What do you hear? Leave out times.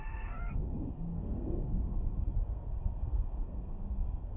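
Wind from the airflow of a paraglider in flight buffeting a camera microphone: a constant low rumble.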